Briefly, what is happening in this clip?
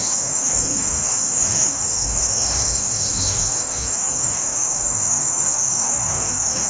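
Steady, high-pitched chorus of insects shrilling without a break, with a few faint short chirps above it.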